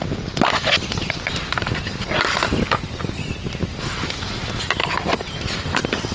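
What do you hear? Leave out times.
Irregular sharp clicks and clacks of camp cookware being handled and unfolded, with a wood fire crackling in a small metal fire box.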